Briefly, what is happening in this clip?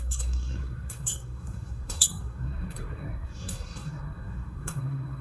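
Irregular small metallic clicks and ticks of a rotor lock pick working the pins of a Cisa Astral cylinder lock under very light tension. A steady low hum runs underneath.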